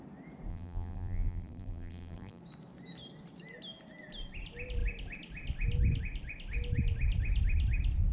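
Wild songbirds calling: a few short rising chirps, then about halfway through a rapid run of about fifteen descending chirps, about five a second. Low thumps and rumble sit underneath, loudest about five and a half seconds in.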